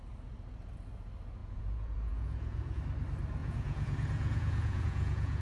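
Diesel engine of a double-decker sightseeing coach running close by, a deep pulsing rumble that grows much louder about one and a half seconds in.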